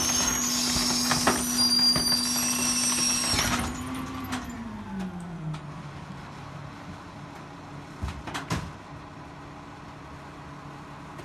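A 2011 New Way King Cobra rear-loader garbage truck running its packer cycle: the engine holds at raised revs with a high hydraulic whine for about four seconds, then the revs fall away to idle as the cycle finishes. A couple of sharp metal clanks come near the end.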